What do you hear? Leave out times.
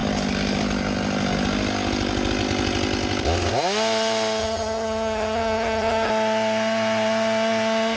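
Chainsaw revving in repeated full-throttle bursts.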